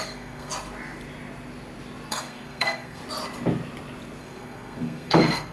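A metal spoon clinking and scraping on a plate as food is scooped up: scattered light clinks, with a louder cluster near the end.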